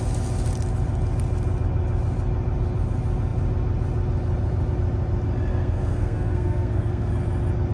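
2024 Kenworth T680 semi truck's diesel engine running steadily as the truck drives slowly, heard from inside the cab as an even, low drone.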